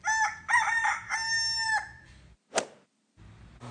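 Rooster crowing once: a few short notes, then one long held note. Near the end a sharp click is followed by a brief gap, then a steady low hum.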